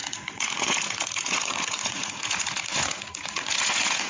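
Plastic snack packets crinkling and rustling in a toddler's hands, a dense crackle that starts about half a second in and keeps going.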